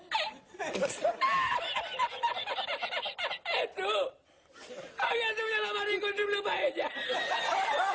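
A man laughing hard: choppy bursts of laughter, a short break about four and a half seconds in, then a long, high-pitched held laugh lasting about two seconds.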